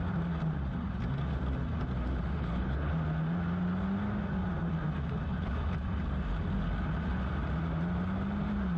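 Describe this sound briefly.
Onboard sound of a 250-class intermediate outlaw kart engine racing on a dirt oval.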